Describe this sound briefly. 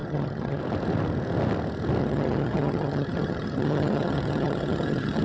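A vehicle engine running steadily, with wind rushing over the microphone.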